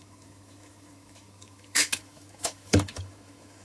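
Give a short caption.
Small metal clicks, clinks and knocks from handling a Lesney Matchbox diecast car body and its baseplate with pliers, with a few sharper knocks and a short rattle of small parts, over a faint steady hum.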